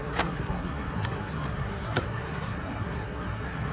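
Steady low background hum with a few faint sharp clicks, about a second apart, from a wooden stick tapping and scraping as it packs epoxy into the edges of a hatch opening in a fiberglass wing.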